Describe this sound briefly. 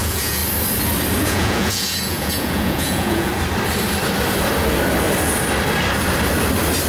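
Union Pacific freight train's tank cars and covered hopper cars rolling past close by: a steady, loud noise of steel wheels running on the rails.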